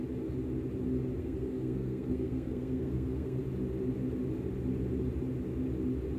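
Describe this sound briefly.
Airliner engines running with a steady drone, heard from inside the cabin: a low hum with several steady tones that hold the same pitch.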